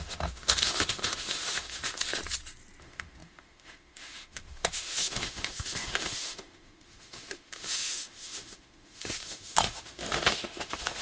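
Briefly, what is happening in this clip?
A paper bag being refolded and pressed flat by hand: irregular crinkling and rustling of the paper, with a few sharper crackles.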